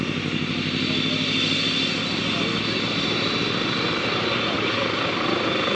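Trauma helicopter on the ground with its turbines and main rotor running: a steady turbine whine over a fast rotor beat, growing a little louder about a second in as it readies to depart.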